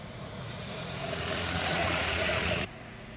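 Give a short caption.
Trucks passing on a mountain road.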